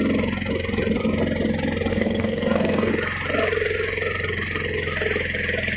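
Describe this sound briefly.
A motorboat's engine running steadily under way, with water rushing and splashing along the hull.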